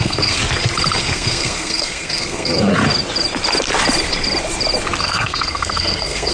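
Savanna night-insect ambience: a short insect chirp repeating about two and a half times a second over a steady high whine, with a brief buzzing trill twice. Soft scattered clicks run through it, and there is one louder rushing sound about two and a half seconds in.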